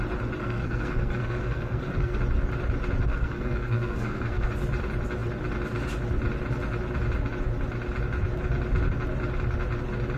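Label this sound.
room tone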